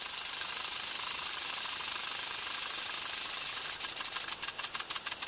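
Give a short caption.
Water sprinklers running.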